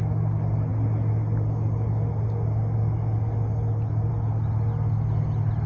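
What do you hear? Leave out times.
A steady low hum with a rumbling hiss underneath.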